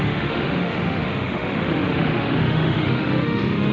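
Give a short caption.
Steady, loud road noise: vehicle engines running and traffic passing, with a low engine hum that shifts slightly in pitch.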